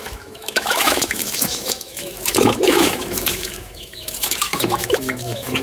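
Wet hand scrubbing a cow's hide with water, in irregular splashes, wipes and drips, as dung is washed off the hindquarters and legs.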